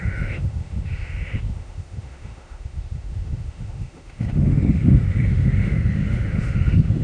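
Newborn Cape buffalo calf bellowing in distress as spotted hyenas bite at it: two short high calls, then a long drawn-out call about four and a half seconds in, over a low rumble.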